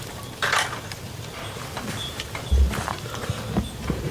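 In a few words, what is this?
chicken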